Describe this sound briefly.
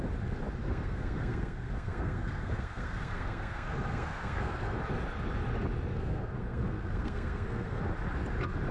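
Wind buffeting the microphone of a moving racing bicycle, with a steady hiss of tyres on wet road.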